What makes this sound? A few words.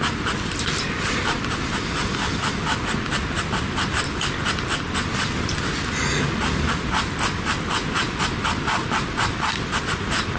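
pencil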